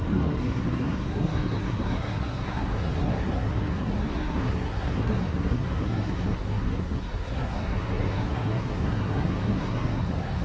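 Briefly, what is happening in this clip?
Steady wind rumbling on the microphone, with ocean surf washing in the background.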